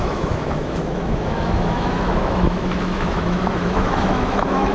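Wind rushing over the microphone of a moving electric bike, with a steady low hum from the ride that rises slightly in pitch near the end.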